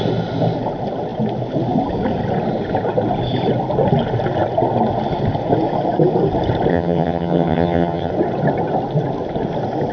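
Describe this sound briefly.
Muffled underwater bubbling and rushing heard through a GoPro's waterproof housing, with louder bursts of scuba regulator exhaust bubbles several times.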